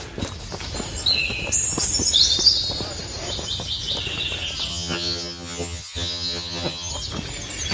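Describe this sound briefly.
Footsteps crunching on a dirt and rock trail, with songbirds singing several falling, trilled phrases over a low steady rumble.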